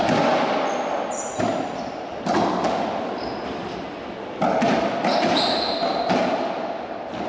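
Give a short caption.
Racquetball play.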